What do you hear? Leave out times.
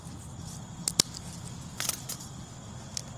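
Sticks of wood dropped by hand into a stainless steel Bushbox XL stove, knocking and clattering against the steel in several sharp, separate clicks.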